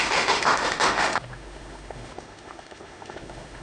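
A small group of people clapping, a dense patter of hand claps that stops abruptly about one and a half seconds in, leaving faint room tone.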